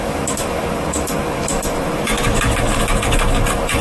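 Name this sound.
computer keyboard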